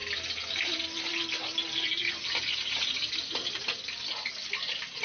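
Chicken pieces and garlic sizzling and crackling in a hot wok, with a utensil scraping and knocking against the pan.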